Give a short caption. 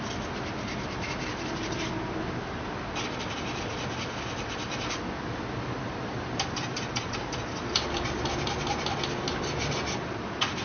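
Paintbrush scrubbing and dabbing weathering paint onto a scale-model truck panel.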